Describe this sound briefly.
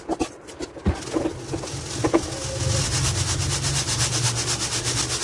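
A slotted steel skimmer clinks and scrapes against a kadhai, scooping roasted cornflakes out of hot salt.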